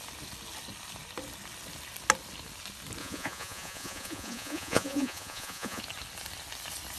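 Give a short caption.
Green beans, onion and mushrooms sizzling in oil in a frying pan over a wood fire, stirred with a spatula.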